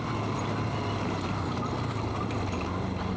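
Motorcycle engine running steadily under way, heard from a helmet-mounted camera.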